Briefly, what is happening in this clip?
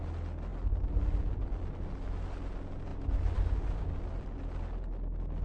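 Strong gusty wind buffeting the microphone in heavy, uneven blasts, over the steady rush of a rough sea.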